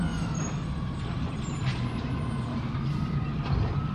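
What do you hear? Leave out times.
Peterbilt 320 garbage truck with an Amrep body running its hydraulics. The engine and hydraulic pump whine rise and fall in pitch together several times.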